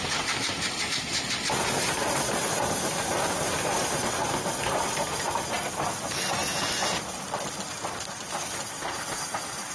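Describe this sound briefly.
Steam locomotive working a train past: rapid, even exhaust beats over a steady hiss of steam, with wheels on the rails.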